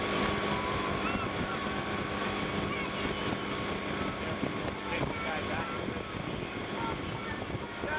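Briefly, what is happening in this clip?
Motorboat engine running steadily at towing speed, with rushing water from the wake and wind buffeting the microphone.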